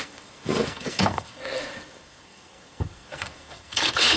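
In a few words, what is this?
cordless drill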